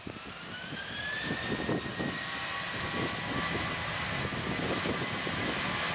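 Boeing 737-800's CFM56-7B turbofans spooling up on the takeoff roll. A rising whine levels off about two seconds in, over a steady engine rumble that slowly grows louder.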